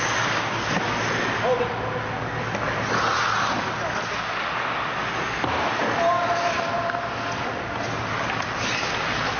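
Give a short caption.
Ice hockey play: skate blades scraping across the ice and several sharp clacks of sticks and puck, with players' indistinct voices.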